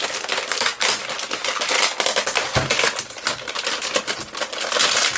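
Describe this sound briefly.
Clear plastic bag crinkling and rustling as hands pull it open and off a car radio head unit, a dense crackle of many small clicks.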